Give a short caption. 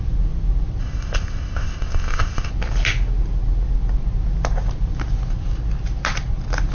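Stickers and paper scraps being handled on a diary page: scattered light rustles, peels and taps as stickers come off their backing and are pressed down.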